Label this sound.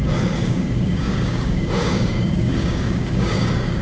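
breathing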